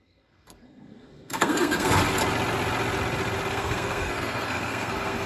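Allis-Chalmers 8070 tractor's six-cylinder diesel engine starting: it catches suddenly about one and a half seconds in and settles into a loud, steady run.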